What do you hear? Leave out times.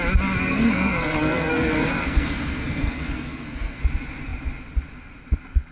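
KTM SX 125 two-stroke motocross engine revving hard in repeated surges and dropping off between them as the bike is ridden around a dirt track, with the pitch wavering over the bumps.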